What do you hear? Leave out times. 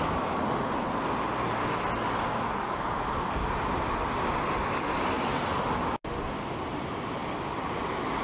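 Steady roadway traffic noise from cars passing on a busy street.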